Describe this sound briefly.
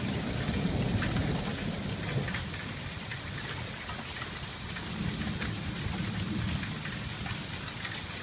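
Steady rain falling on pavement and standing water during a thunderstorm, with rolling thunder in several long, low rumbles that swell and fade.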